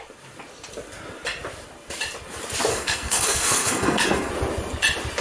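A run of clattering knocks, sparse at first, then busier and louder from about one and a half seconds in.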